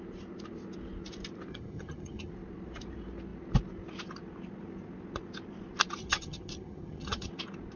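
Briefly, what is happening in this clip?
Small plastic Lego bricks clicking and tapping as they are handled and snapped together, and picked up from a tabletop. The clicks come at irregular intervals.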